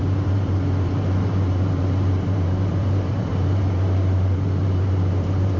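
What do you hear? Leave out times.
Cessna 208 Caravan seaplane's PT6A turboprop engine and propeller droning steadily in flight, heard from inside the cabin: a constant low hum with a steady higher whine over it.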